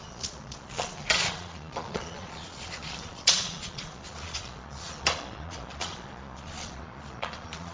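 Sharp clacks of practice blades meeting in slow blade sparring, several separate strikes with the loudest about halfway through, over a steady low hum.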